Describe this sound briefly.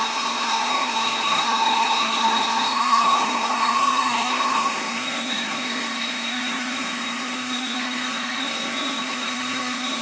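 Steam locomotive C57 180 standing at a platform, venting steam with a steady hiss over a constant low hum.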